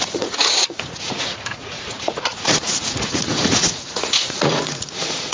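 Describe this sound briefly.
Irregular clinks and clatters of metal tools and parts being handled, with no engine running.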